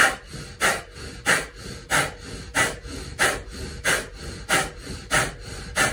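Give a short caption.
Kapalbhati pranayama.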